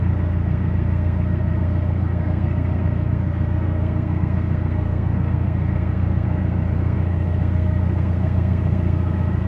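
Narrowboat's inboard diesel engine running steadily at low revs, a constant low throb with no change in speed.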